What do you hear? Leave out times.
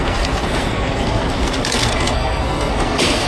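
Open-air flea market background.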